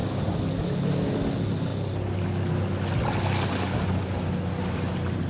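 Steady low drone of a motorboat engine over water and wind noise, with a brief rush of hiss about halfway through.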